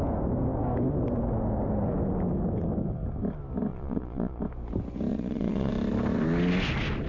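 Off-road motorcycle engine being ridden hard on a muddy track. About three seconds in it goes off the throttle with a string of low pulses, then revs up again with rising pitch and a hiss before backing off near the end.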